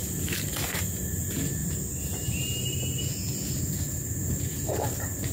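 Forest ambience: a steady high-pitched insect drone, with footsteps and scattered clicks on dry leaf litter. A faint short whistle comes about two and a half seconds in, and a brief louder noise near the end.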